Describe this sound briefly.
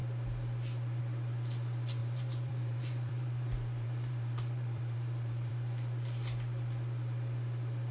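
A steady low electrical or fan hum.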